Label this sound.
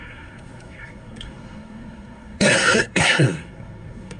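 cough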